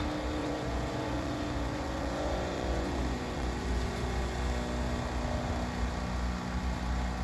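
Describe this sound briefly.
Diesel engine of a Case 221F compact wheel loader running steadily as it tips a bucket of soil onto a vibrating screener. Under it is the even hum of the screener's two 3600 rpm vibratory motors and the petrol generator that powers them.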